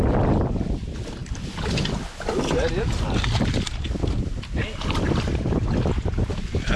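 Hooked smallmouth bass thrashing and splashing at the surface beside an aluminium boat, with heavy wind buffeting the microphone. Near the end there is a drawn-out human exclamation falling in pitch as the fish is netted.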